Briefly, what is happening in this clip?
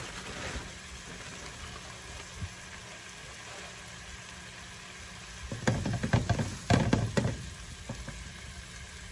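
Frozen diced onion and bell pepper frying in a square ceramic-coated nonstick pan, a steady sizzle.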